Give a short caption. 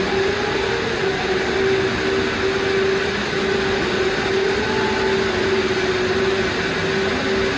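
Steady mechanical drone: an even rushing noise with a constant low hum through it.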